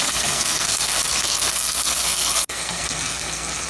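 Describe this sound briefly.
Breaded onion rings deep-frying in hot oil in a pot, a steady crackling sizzle. It grows a little louder.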